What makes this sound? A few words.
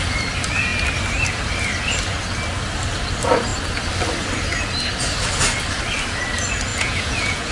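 thunder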